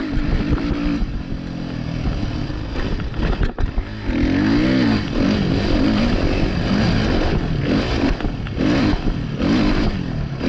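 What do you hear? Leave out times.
Motocross dirt bike's engine revving hard and easing off again and again as it is ridden around a dirt track, its pitch rising and falling with the throttle and gear changes, heard close up from the bike itself.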